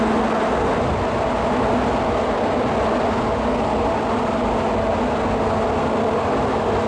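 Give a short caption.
Steady hum and rumble of a metro train in an underground station, with several held tones, unchanging throughout.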